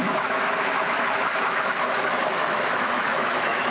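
Spring water pouring from a pipe spout and splashing into a pool, a loud, steady rush.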